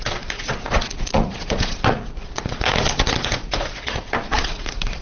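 A deck of tarot cards being shuffled by hand: irregular papery clicks and rustles as the cards slide and knock against each other.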